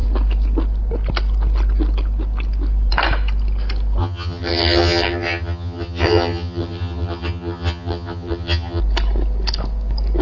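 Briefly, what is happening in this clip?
Close-miked biting and chewing of sea snail meat: irregular wet smacking and crunching mouth sounds.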